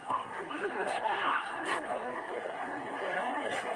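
Overlapping chatter of a group of men talking at once while greeting and shaking hands, with no single clear voice.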